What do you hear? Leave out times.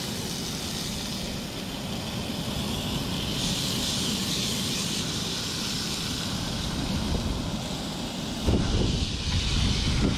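Wind buffeting the microphone over surf.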